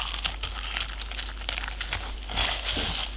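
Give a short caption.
Plastic cling film crinkling as hands stretch it over a glass bowl and press it down onto pastry cream.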